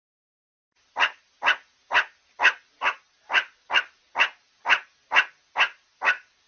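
Meerkat giving a long series of short, harsh bark-like calls, about two a second, after a pause of about a second.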